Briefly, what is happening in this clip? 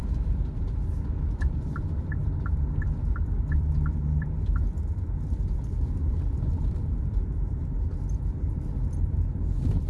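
Car driving in city traffic: a steady low rumble of engine and road noise.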